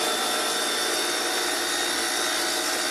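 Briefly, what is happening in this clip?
Mastercraft 7-inch wet tile saw running under load, its blade grinding through a wet ceramic tile. The motor keeps a steady multi-pitched whine over a gritty hiss.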